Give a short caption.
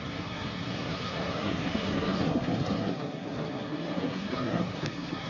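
Dronningborg D1250 combine harvester running while harvesting grain.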